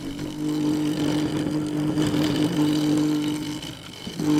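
Wood lathe running with a steady hum while a turning tool cuts the spinning yew and epoxy resin blank, a rough scraping noise over the hum. Both drop away briefly about four seconds in, then return.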